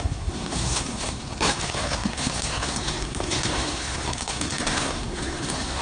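Footsteps through dry leaf litter and patchy snow, the leaves and brush crackling and rustling in irregular bursts with a few sharp twig snaps.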